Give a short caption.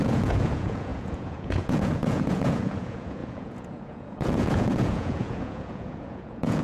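Aerial fireworks shells bursting in loud, rapid clusters of bangs.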